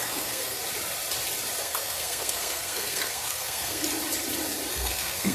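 Steady rain falling outside an open window: an even hiss with a few faint scattered drip ticks.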